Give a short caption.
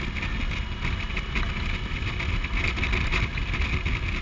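Suzuki V-Strom's V-twin engine running steadily at cruising speed, mixed with the rush of wind over the bike-mounted microphone.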